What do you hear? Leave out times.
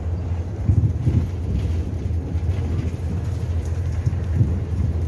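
Inside a natural-gas city bus on the move: a steady low engine and road rumble.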